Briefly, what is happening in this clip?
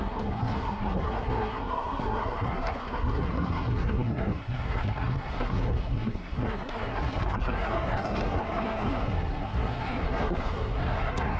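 Wind buffeting the microphone and tyre rumble from a fat-tire electric bike riding over a dirt and gravel trail, with the 750 W rear hub motor's thin whine rising and falling under power and a few sharp ticks from stones or bumps.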